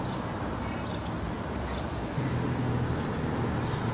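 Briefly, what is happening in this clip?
Outdoor street ambience: a steady low rumble of traffic, with faint, scattered short bird chirps.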